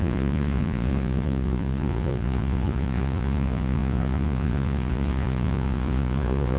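Jet ski engine running steadily under way, with wind buffeting the microphone; the engine note shifts a little near the end.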